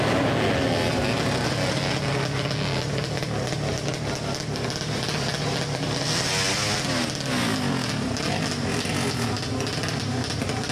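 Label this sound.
motorcycle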